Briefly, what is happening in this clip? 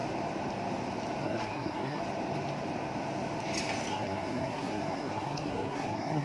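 Steady low ventilation hum filling the room, with a few light knocks from handling the dough and a glass bowl.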